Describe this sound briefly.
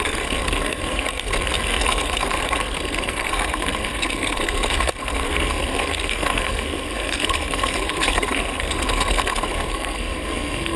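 Wind buffeting the microphone of a camera moving with a mountain bike ride, over the steady hiss and rattle of tyres rolling on a loose gravel track.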